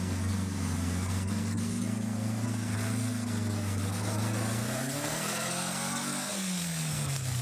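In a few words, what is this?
car engine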